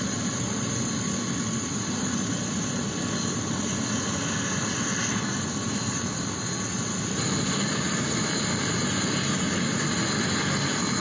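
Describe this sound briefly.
Light turbine helicopter running on the ground with its rotors turning: a steady turbine whine over rotor noise.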